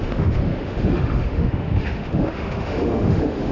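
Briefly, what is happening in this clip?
Whitewater rushing and spraying around a surf kayak as it rides a breaking wave, with heavy wind noise buffeting the microphone.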